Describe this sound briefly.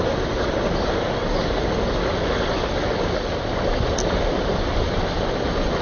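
Steam escaping from a vent in the ground with a steady rushing hiss.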